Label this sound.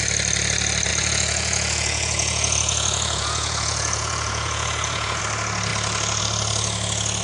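engine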